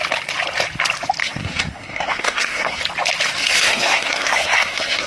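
Bare feet squelching and splashing through shallow muddy water, a run of irregular wet sloshes and sharp little slaps.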